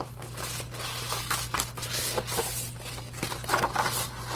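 LP record sleeves and their plastic covers being handled, in irregular bouts of rustling and crinkling over a steady low electrical hum.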